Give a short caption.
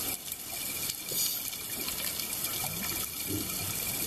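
Scuba diver's breathing heard underwater.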